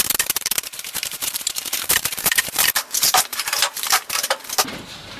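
Bar clamps being loosened and taken off a glued-up wooden board: a rapid, uneven run of metal clicks and rattles that dies down about five seconds in.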